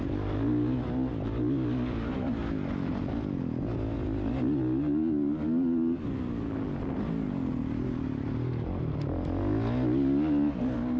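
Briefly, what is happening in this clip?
Dirt bike engine revving hard, its pitch climbing and dropping again and again as the rider accelerates, shifts and backs off around the track.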